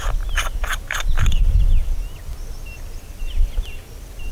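A quick run of small clicks and scrapes as a screw-on cap is twisted off a clip-on phone camera lens, then faint short high bird chirps.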